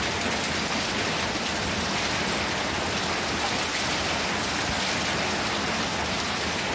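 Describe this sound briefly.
Heavy rain pouring down, an even, steady hiss with no break.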